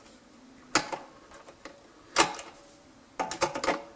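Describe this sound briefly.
Small clicks and taps of a screwdriver and wire at the terminal screws of a plastic wired doorbell chime, as a wire is looped around a screw and tightened down.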